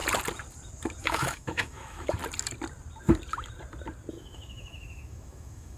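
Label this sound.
bucket water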